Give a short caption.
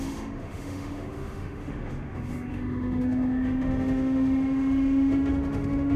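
Sotetsu 8000 series electric train heard on board under way: its traction motor whine rises slowly in pitch as the train gathers speed, over a rumble of wheels with clacks at the rail joints.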